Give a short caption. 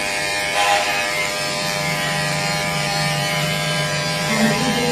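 Electric hair trimmer buzzing steadily as it cuts hair at the side of the head.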